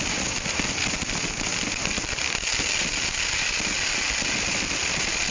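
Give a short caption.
Kerala temple fireworks (vedikkettu) going off in a continuous barrage, the bangs and crackles coming so fast that they merge into one dense, steady rush of noise.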